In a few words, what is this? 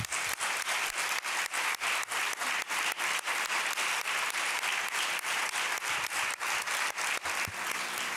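audience applause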